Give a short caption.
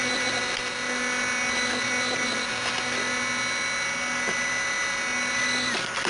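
Small brushless floppy-drive spindle motor spinning at very high speed, a steady whine made of several high tones.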